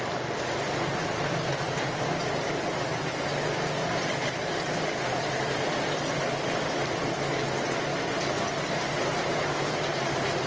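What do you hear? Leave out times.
Steady rain falling: an even hiss of many drops.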